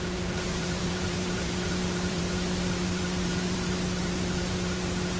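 Steady hiss with a low, even hum and nothing else: the noise floor of an old videotape recording.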